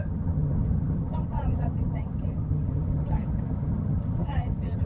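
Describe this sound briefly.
Steady low road and engine rumble inside a moving car's cabin, with a few short snatches of voice over it.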